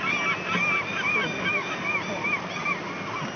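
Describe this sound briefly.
A flock of gulls calling without pause, many short arched cries overlapping one another, over the steady rush of water.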